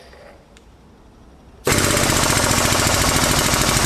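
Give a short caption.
A few faint clicks.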